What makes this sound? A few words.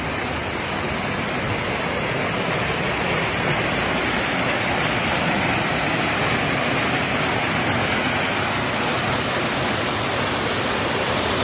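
floodwater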